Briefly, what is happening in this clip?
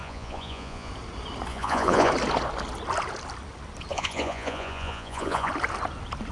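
Kayak paddle strokes in slow river water: the blade dipping and pulling.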